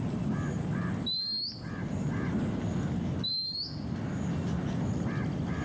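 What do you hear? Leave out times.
Oriental magpie-robin calling.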